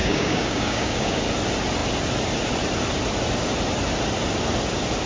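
Steady, even rush of falling water from Minoo Falls.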